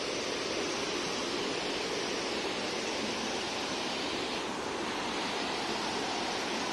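Steady rushing of a waterfall, white water cascading over rocks.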